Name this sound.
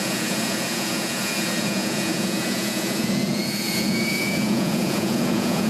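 jet engine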